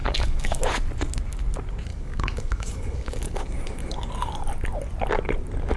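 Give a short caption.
Close-miked eating of chocolate-coated ice cream bars covered in crushed nuts: crackly bites through the chocolate shell and nuts, with chewing in between. The bites come irregularly and without pause, over a steady low hum.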